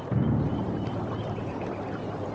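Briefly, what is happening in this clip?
Steady rushing of a stream running over rocks, an even hiss of flowing water.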